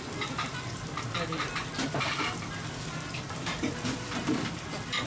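Restaurant ambience: a steady sizzling hiss with faint background voices, and scattered light clicks of chopsticks against a ceramic rice bowl.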